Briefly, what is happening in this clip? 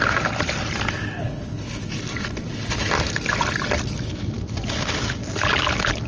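Wet sand-cement chunks crumbled by hand into a tub of water: gritty crackling and trickling of grains, with light sloshing.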